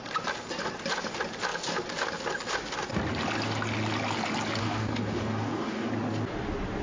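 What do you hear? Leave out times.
An immersion blender whirring in two short bursts in a large steel bowl of raw eggs, beating them. Later a cabbage wedge is shredded on a mandoline slicer in a quick run of rasping strokes.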